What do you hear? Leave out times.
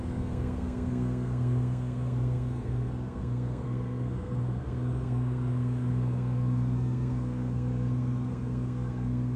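Cirrus SR22T's turbocharged six-cylinder engine and propeller at full takeoff power, heard inside the cabin.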